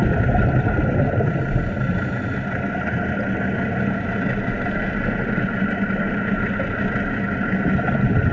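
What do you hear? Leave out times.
Steady underwater drone of boat engines and propellers, heard through an underwater camera.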